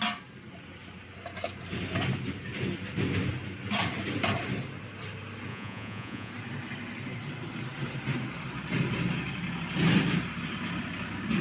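A steady low rumble like a vehicle engine running nearby, growing from about a second in, with a few sharp metal clinks near the start and middle and a quick run of high chirps about halfway through.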